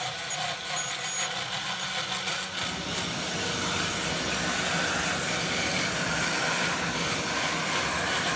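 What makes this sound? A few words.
CNC router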